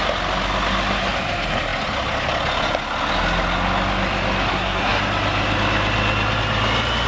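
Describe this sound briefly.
Caterpillar C12 inline-six turbo diesel engine of a Sterling L9500 semi truck running steadily at idle.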